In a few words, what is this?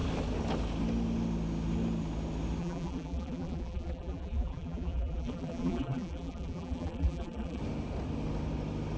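vehicle engine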